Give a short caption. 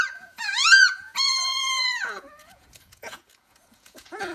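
Three-week-old Dalmatian puppies whimpering and squealing.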